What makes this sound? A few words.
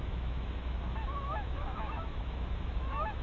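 geese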